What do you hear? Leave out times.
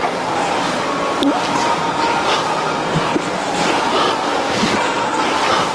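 Steady, dense gym room noise, with scattered faint clicks.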